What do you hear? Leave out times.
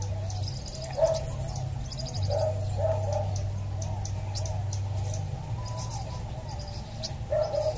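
Small songbirds calling.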